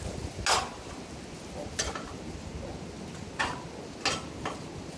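Wrench clinking against metal bolt hardware on a garden tractor: about five sharp, irregular clicks, the loudest about half a second in.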